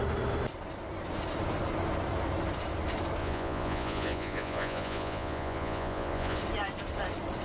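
Converted school bus driving on a highway, heard from inside the cab: a steady engine drone and road noise. The sound changes abruptly about half a second in and then stays even.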